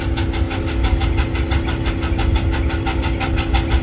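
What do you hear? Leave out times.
Grade-crossing warning bell ringing in rapid, evenly repeated strikes as Strasburg Rail Road No. 89, a 2-6-0 steam locomotive, approaches.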